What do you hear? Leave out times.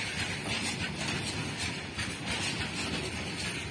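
BCNHL covered freight wagons rolling past close by, their wheels clattering on the rails.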